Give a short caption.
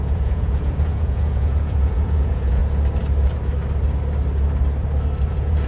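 1958 VW bus's air-cooled flat-four engine running steadily as the bus drives a rough dirt trail, with a couple of sharp knocks.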